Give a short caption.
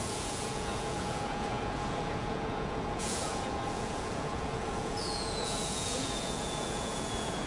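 A crankshaft roll forging line running, with a steady machine hum and clatter throughout.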